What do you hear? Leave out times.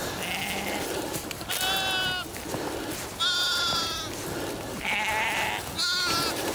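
Villnösser Brillenschaf sheep and lambs bleating.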